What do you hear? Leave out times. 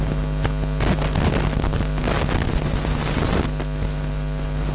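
Steady electrical mains hum.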